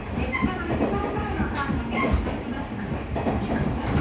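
KiHa 110 series diesel railcar running, heard from inside the passenger cabin: a steady rumble of engine and wheels on the rails, with scattered knocks and a few short high-pitched squeals.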